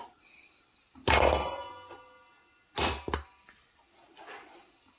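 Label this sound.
knife chopping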